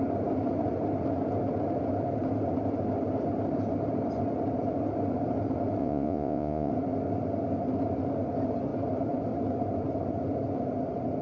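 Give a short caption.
Steady in-flight cabin noise of a Boeing 737 during descent, heard from a window seat over the wing: an even rush of jet engines and airflow that holds level without rising or falling.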